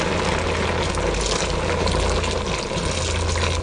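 Water poured in a steady stream from a stainless steel jug into a cast-iron Dutch oven holding browned beef pieces and spices.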